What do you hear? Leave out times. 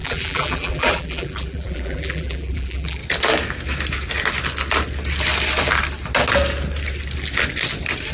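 Dried guajillo and ancho chiles crackling and crinkling in irregular short crackles as they are handled and put into a pot.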